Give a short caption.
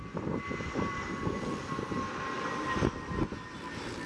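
Jet engines of a Boeing 777-300ER on the runway (GE90 turbofans): a rough rumble with a thin whine that slowly falls in pitch.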